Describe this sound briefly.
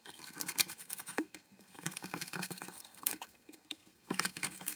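A knife carving a wooden spoon by hand, taking shavings in short irregular scraping strokes. A few sharp knocks are heard.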